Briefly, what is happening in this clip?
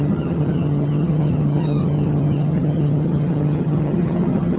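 A steady low engine hum.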